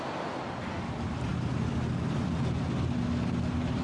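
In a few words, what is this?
traffic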